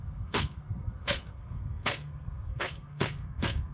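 CO2 BB pistol firing a rapid string of about seven sharp cracks, the shots coming closer together in the second half.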